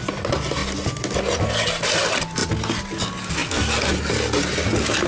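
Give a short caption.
Packing paper crinkling and a cardboard box rustling as a cast-iron loaf pan is unpacked, with a few light knocks of the pan against the box.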